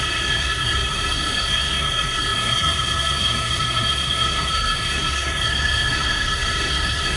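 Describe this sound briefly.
Helicopter cabin noise in flight: a steady low rumble from the rotor and engine with several steady high whine tones over it, unchanging throughout.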